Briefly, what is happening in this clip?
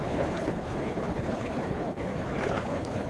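Steady rushing of a fast-flowing, flood-swollen river, with a few faint clicks over it.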